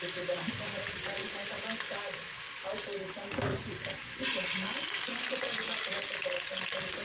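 Sliced sausage and calabresa sizzling and crackling in a pot, with stirring. A single sharp knock comes about three seconds in. Soon after, the sizzle turns louder and hissier as drained pasta is tipped in from a colander onto the hot meat.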